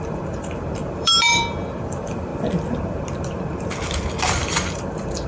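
A dog's food dish clinks twice in quick succession, each strike ringing briefly, about a second in. A short soft rustle follows a few seconds later.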